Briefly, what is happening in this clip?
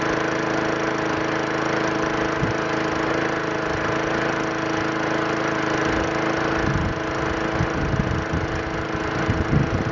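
Single-cylinder engine of a 20-inch Craftsman push lawn mower running steadily at full governed speed, measured at 3,400 RPM, which is right for a 20-inch blade.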